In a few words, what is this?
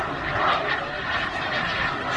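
model jet turbine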